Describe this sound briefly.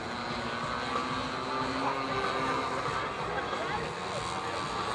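Small minibike engines buzzing round a dirt track, their pitch rising and falling as they rev, with people's voices mixed in.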